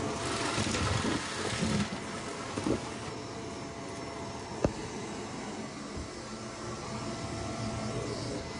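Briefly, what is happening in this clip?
Hoover vacuum cleaner running continuously while picking up a test mess. Its motor is a steady whir.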